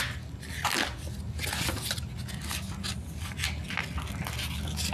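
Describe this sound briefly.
Sealed packet of FireWrap HRD resin-impregnated fibre tape being torn open and crinkled by gloved hands as the tape roll is pulled out: a few sharp rips and crackles.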